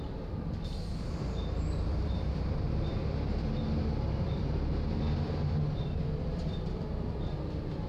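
Volvo ALX400 double-decker bus heard from inside the passenger saloon on the move: steady engine and road rumble, with the low engine note swelling for a few seconds mid-way.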